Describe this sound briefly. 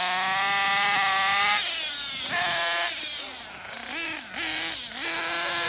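Kyosho Inferno NEO ST 3.0 nitro RC truggy's small glow-fuel engine revving up and down again and again as the car is driven, its high pitch climbing and dropping with each throttle stab and lift.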